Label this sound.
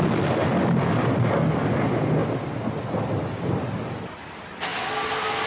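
thunderstorm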